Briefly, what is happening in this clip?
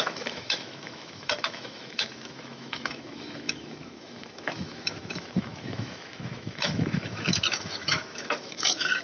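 Mountain bike rattling over a rooty dirt trail: irregular sharp knocks and clicks from the bike jolting over bumps, over a low rush of riding noise.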